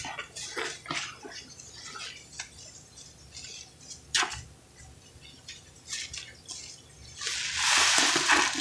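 Soaked sponges squeezed and rubbed in thick, foamy cleaner suds: soft wet squishes and crackling foam, with one sharper squish about halfway. Near the end comes a longer, louder squelching squeeze of a stack of sponges.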